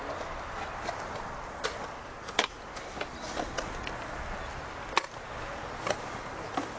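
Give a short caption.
Stunt scooter rolling on concrete: a steady rolling rumble from the wheels, broken by several sharp clacks as the deck and wheels strike the coping and land.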